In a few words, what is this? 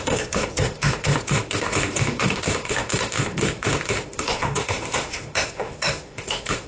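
whisking batter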